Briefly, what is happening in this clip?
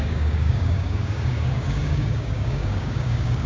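Heavy gendarmerie vehicle engine running with a low, steady rumble, over general street noise.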